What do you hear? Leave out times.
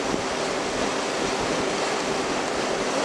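Steady rushing noise of wind on the microphone and water washing along the hull of a schooner under way, with a faint steady hum underneath.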